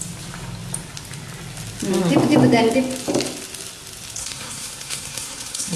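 Batter-coated ajwain leaves (vamaku bajji) deep-frying in hot oil in a steel kadai: a steady sizzle with scattered small pops, while a wire skimmer turns them. A brief voice sound comes about two seconds in and is the loudest moment.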